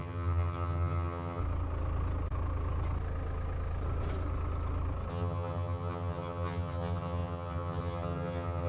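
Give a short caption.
Farm tractor's diesel engine running steadily while pulling a seed drill through the field, heard from the driver's seat, with scattered clicks and rattles over the engine note.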